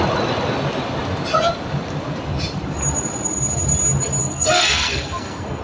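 Semi truck running, a steady rumble, with a short hiss of air about four and a half seconds in.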